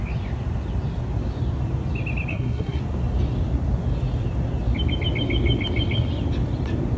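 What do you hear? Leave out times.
Small songbirds chirping and trilling in a series of short phrases, one a rapid run of repeated notes, over a steady low outdoor rumble.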